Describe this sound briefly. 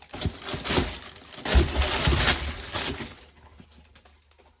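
Shoebox unboxing handling sounds.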